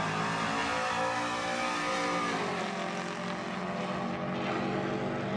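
Engines of a pickup truck and a car on a drag strip, running and revving at the start line, several engines at once with pitch rising and falling around the middle.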